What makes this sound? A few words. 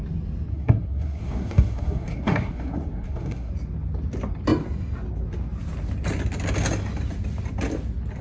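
metal table frame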